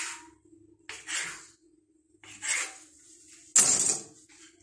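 Dough being worked by hand on a marble countertop: four short rubbing scrapes about a second and a quarter apart, the last the loudest with a sharp start. A steady low hum runs underneath.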